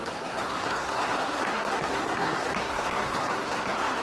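Audience applauding: many hands clapping, swelling a little over the first second or so and then holding steady.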